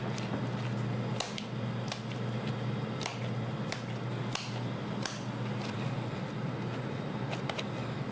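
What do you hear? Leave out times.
Steady hum of kitchen machinery, with a scattering of short sharp pats and clicks as gloved hands squeeze and pat raw ground beef into a ball for a patty.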